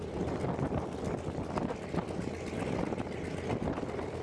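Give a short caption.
Antonov An-2's nine-cylinder Shvetsov ASh-62IR radial engine running steadily on the ground, propeller turning.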